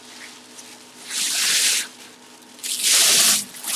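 Bubble wrap rustling and crinkling as it is pulled off a full-size football helmet, in two bursts about a second apart, the second louder.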